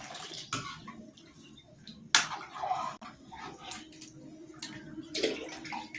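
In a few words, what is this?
pouring water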